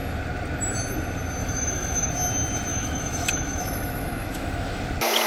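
Steady low rumble of a car's engine and tyres heard inside the moving car's cabin. It cuts off abruptly about four and a half seconds in, replaced by a steady hiss with a low hum.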